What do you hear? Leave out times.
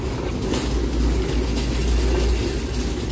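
Wire shopping cart rolling across a hard store floor: a steady low rumble of its wheels and frame.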